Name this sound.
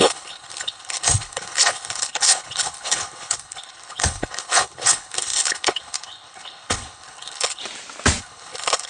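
chopping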